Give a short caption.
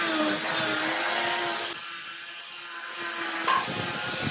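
A small high-speed electric power tool running, its pitch wavering as the load on it changes, cutting off and changing abruptly several times, with a sharp click or two.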